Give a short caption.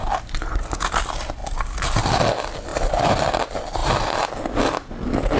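Close-miked crunching and chewing of a mouthful of shaved ice, a quick continuous run of crisp crunches as the ice is bitten and ground between the teeth.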